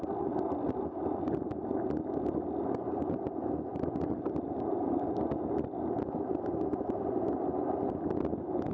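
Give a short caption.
Steady, muffled rumble of a bicycle rolling over rain-wet pavement.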